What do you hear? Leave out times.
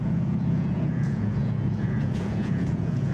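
Loud, steady low rumbling drone, the kind used in a horror film's soundtrack for suspense.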